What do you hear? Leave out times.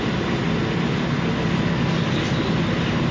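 Inside a Kumagawa Railway KT-500-series diesel railcar: the engine runs with a steady hum.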